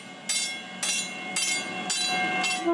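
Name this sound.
train horn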